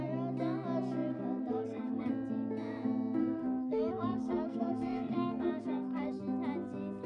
Coffee Maternal grandmother, Puli, Taiwan - Reunion
Family reunion，Playing guitar together。
Zoon H2n MX+XY (2015/9/27 010), CHEN, SHENG-WEN, 陳聖文
Nantou County, Taiwan, 27 September